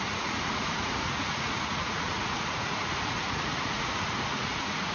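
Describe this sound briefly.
TS-11 Iskra jet trainer's single turbojet engine running steadily on a ground engine test, an even rushing noise.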